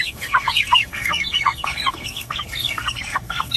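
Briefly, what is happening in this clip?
A flock of white meat chickens calling nonstop.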